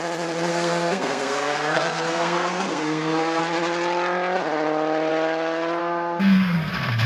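Subaru Impreza rally car's flat-four engine accelerating hard away, its pitch climbing and dropping back at three quick upshifts. Near the end a Ford Escort Mk2 rally car's engine takes over, falling and then rising in revs.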